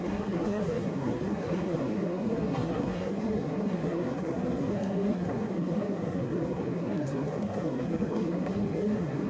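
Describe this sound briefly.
Hi-MO 295 diesel railcar running along the track: a steady engine drone with wheels clicking over the rails.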